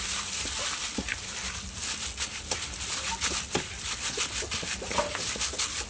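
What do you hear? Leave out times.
Minced pork being mixed by a hand in a thin plastic glove in a stainless steel bowl: a quick run of wet squishing and crinkling of the glove. Chickens cluck a few times in the background.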